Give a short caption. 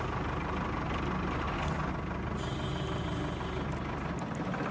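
Tractor engine sound running steadily, laid over a toy tractor that has no engine of its own.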